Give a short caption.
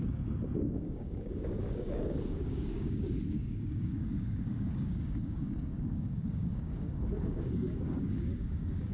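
Loud, steady wind buffeting an action camera's microphone in flight under a tandem paraglider: a continuous low rumble of rushing air.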